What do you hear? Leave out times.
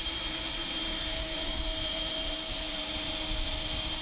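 Electric drill turning a long drill bit into a boat transom of fiberglass over a wooden core, running steadily.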